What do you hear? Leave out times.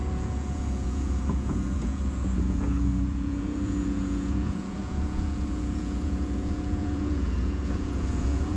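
Hyundai 140 tracked excavator's diesel engine running steadily under load while it digs, with the hydraulics whining as the boom and bucket work.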